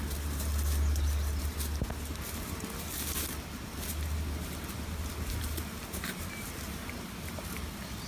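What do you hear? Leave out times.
Newborn Nigerian Dwarf goat kids bleating faintly a few times.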